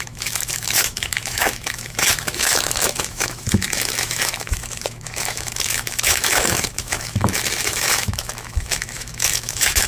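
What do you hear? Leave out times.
Foil wrappers of Panini Unparalleled football card packs crinkling in irregular bursts as packs are handled and ripped open, with a steady low hum underneath.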